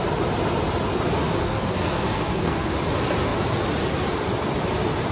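Steady rush of white water churning through a river's standing wave, an even noise heaviest in the low end.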